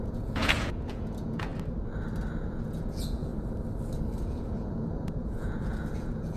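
A knife stabbing into a crusty loaf of bread, a short crunching burst about half a second in with a smaller one just under one and a half seconds in, over a steady low rumble.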